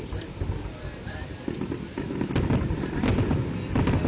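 Aerial firework shells bursting in a rapid string of bangs and crackles, densest and loudest from about two and a half to four seconds in.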